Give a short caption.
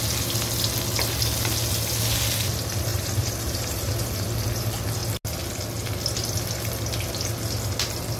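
Food frying in hot oil in a metal wok and being stirred.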